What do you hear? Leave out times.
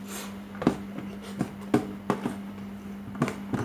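Eating by hand: fingers squeezing and scooping rice and chicken on a stainless-steel tray, with chewing and mouth smacks, heard as many small irregular clicks and smacks over a steady low hum.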